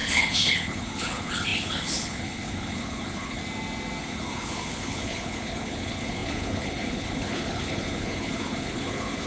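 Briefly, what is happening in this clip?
Electric commuter train idling at a platform: its equipment gives a steady low hum.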